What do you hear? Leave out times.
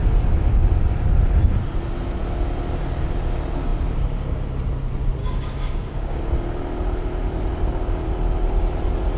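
Motorcycle riding at speed, the engine running at a steady note that shifts in pitch as the speed changes, under heavy wind and road rumble.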